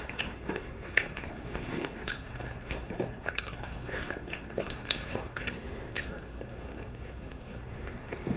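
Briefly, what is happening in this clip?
Table eating sounds: chopsticks and utensils clicking against plates in scattered short taps, with chewing and crunching of crispy Vietnamese roast pork (thịt quay).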